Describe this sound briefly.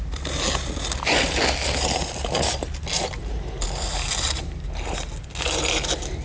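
Paver marking tool's scribing point scratching a cut line across clay pavers as the tool slides along the edge restraint, in uneven scraping strokes with short pauses between them.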